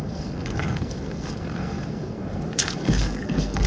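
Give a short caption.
Wind rumbling on the microphone over water around a fishing kayak at sea.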